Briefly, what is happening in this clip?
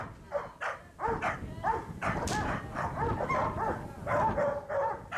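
Dogs barking in a rapid, near-continuous string of sharp barks.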